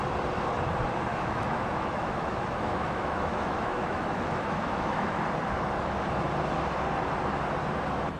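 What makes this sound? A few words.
jet engine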